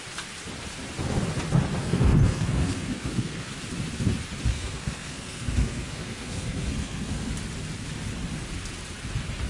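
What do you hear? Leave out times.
Heavy rain falling steadily.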